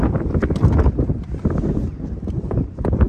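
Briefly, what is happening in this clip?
Repeated blows of a large hammer on a rock nodule as it is struck to crack it open; sharp knocks come at irregular intervals throughout.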